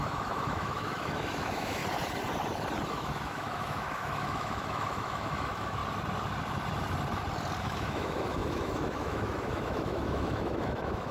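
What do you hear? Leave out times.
Steady engine and road noise from vehicles moving at highway speed, with a Swaraj 855 tractor pulling a loaded trolley close alongside. A few slow rises and falls in pitch.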